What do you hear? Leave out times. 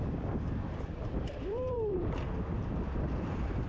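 Steady wind rush on the action camera's microphone while a mountain bike is ridden through street traffic.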